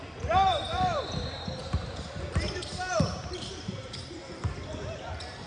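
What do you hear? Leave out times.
Basketball game in a large, echoing gym: sneakers squeaking on the hardwood court and a basketball bouncing, over background chatter and shouts from players and spectators.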